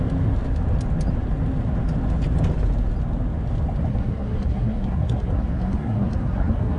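Steady road noise inside a moving car's cabin: a low tyre and engine rumble at highway speed.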